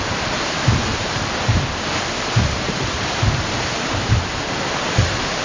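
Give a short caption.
Performance soundtrack: a steady rushing noise like surf.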